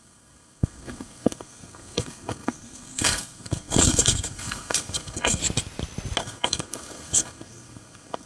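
Leaves and twigs rustling and snapping close by, a scatter of sharp cracks starting about a second in, with a louder stretch of rustling in the middle.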